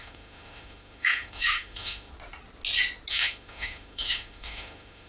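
Chopped green beans sizzling in butter in a non-stick frying pan, stirred with a metal spoon that scrapes and taps the pan several times over a steady hiss, the sharpest stroke about three seconds in.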